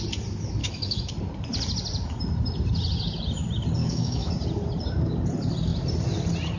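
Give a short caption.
Several small birds chirping and giving rapid trills again and again, over a steady low background rumble.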